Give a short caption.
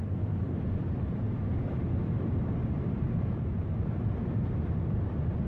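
Steady, loud road and wind rumble inside a car at speed.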